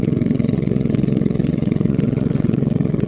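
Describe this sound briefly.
Small boat's engine running steadily, an even low drone with faint scattered ticks over it.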